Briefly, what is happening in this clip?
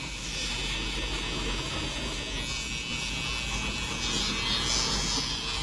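Babyliss Pro cordless detailer trimmer running with a steady electric buzz as its T-blade edges hair at the hairline and beard line. The buzz brightens briefly a few times.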